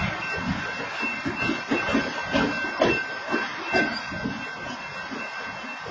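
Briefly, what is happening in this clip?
Freight cars of a slow BNSF train rolling past, the wheels rumbling with irregular clanks and rattles on the rails, heard through a security camera's microphone.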